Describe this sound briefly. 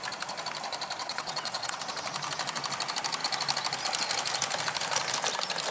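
Gauge 1 model train running along the garden track.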